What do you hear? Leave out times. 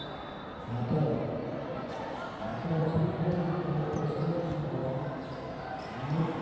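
Basketball bouncing on a hard court under a large roof.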